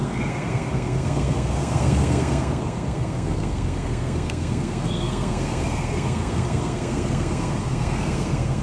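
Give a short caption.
1949 Oldsmobile Rocket 88's V8 engine running steadily as the car is driven.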